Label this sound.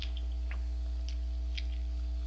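chewing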